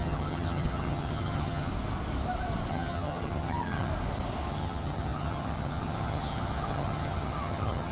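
Steam-hauled train moving slowly through a station: a low steady rumble with no exhaust beats, and a few faint bird chirps about halfway through.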